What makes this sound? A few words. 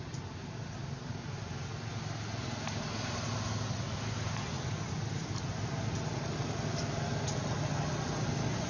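engine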